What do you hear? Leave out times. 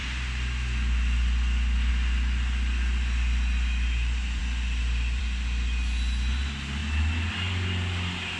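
JS50 skid steer loader's engine running steadily with a loud low drone as the machine works and drives.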